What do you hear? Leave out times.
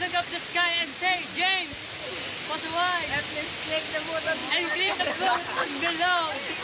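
A close waterfall's steady rush of falling water, with voices chattering and laughing over it.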